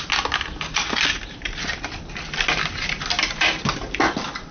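Plastic package of a fishing jig being pried open and handled by hand: irregular crackles and clicks, with sharper snaps about a second in and again near the end.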